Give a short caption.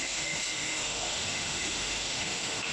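Sharp metal clicks and taps of a wrench working on a whirlpool bathtub's pump fittings.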